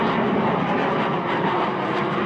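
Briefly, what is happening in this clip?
Loud, continuous jet noise from a Blue Angels F/A-18 Hornet's twin General Electric F404 engines as the jet maneuvers overhead.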